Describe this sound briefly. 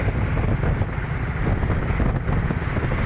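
Wind rushing and buffeting over the microphone of a moving motorbike, with the bike's engine and the road noise of lorries close alongside, steady throughout.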